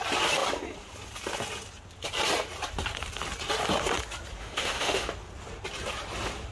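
Steel shovels scraping and scooping through wet concrete mix on hard ground, in repeated gritty strokes every second or two.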